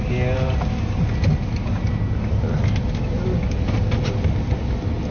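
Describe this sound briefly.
Road and engine noise inside a moving passenger van's cabin, a loud steady low rumble.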